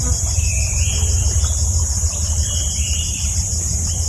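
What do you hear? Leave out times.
Insect chorus in tropical forest: a steady high-pitched buzz.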